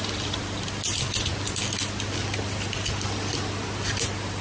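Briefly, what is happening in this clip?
Small plastic Playmobil figure parts clicking and tapping as they are handled and worked together while a belt is fitted onto the figure's torso.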